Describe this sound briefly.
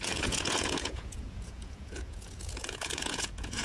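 Sheets of craft paper rustling as they are picked up and handled.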